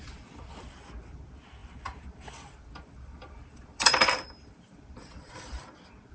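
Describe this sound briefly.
Light clicks and taps of steel parts on a rusty pressed-steel toy truck being handled.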